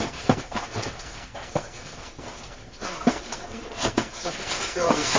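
Cardboard shipping box being opened and handled: rustling and scraping of cardboard flaps with many quick knocks and crinkles.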